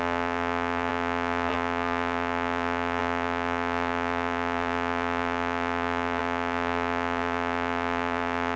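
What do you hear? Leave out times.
Sound-system hum: a steady, unchanging electrical drone with a low mains hum beneath it, coming through the PA in a pause in the recitation.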